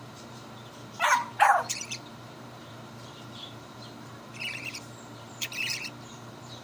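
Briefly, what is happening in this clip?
Budgerigar chick begging while being hand-fed formula.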